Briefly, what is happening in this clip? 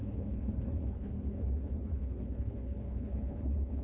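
Interior of an intercity seated bus at highway speed.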